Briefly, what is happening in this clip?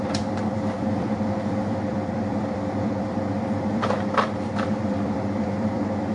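Wall-mounted split-type air conditioner running with a steady hum carrying several even tones.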